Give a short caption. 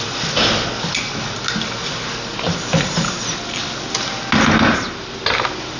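Sausage sizzling in a frying pan as it is stirred with a wooden spoon.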